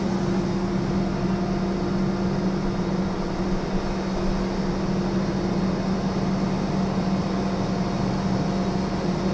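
Combine harvester running with a steady mechanical hum while its powered grain tank lids are driven closed.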